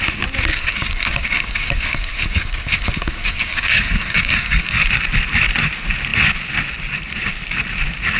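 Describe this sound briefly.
Handling noise from a camera strapped to a dog's harness as the dog moves.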